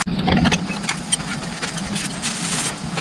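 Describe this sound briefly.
Harley-Davidson Shovelhead FLH clutch plates clinking and scraping against the basket and hub studs as they are fitted one after another, sped up.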